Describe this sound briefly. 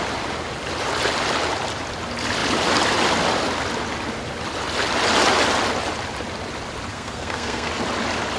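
Ocean surf: waves breaking and washing in.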